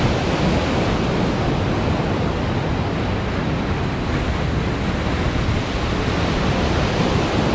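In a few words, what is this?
surf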